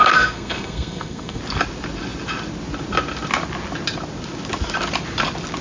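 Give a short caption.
Hard white plastic parts of a stand-mixer attachment clicking and knocking together as they are fitted and handled.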